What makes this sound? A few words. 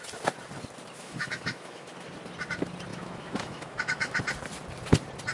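bird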